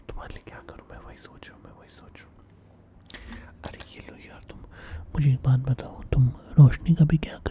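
A man whispering close to the microphone, passing into soft voiced speech in the second half, which is louder.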